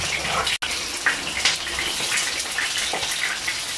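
Steady hiss with a few faint taps of a knife slicing a ball of fresh mozzarella on a ceramic plate; the sound cuts out for an instant about a second in.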